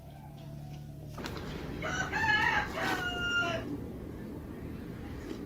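Domestic chicken crowing once: one drawn-out call of nearly two seconds.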